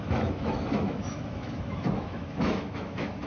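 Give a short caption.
Hyundai Robex 220LC-9S crawler excavator working: its diesel engine running steadily under hydraulic load while the boom presses on the bucket to lift the machine.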